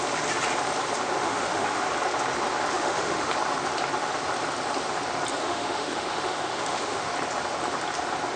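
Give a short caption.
Battered pork rib chunks deep-frying in hot oil in a wok: a steady bubbling sizzle with fine crackles throughout.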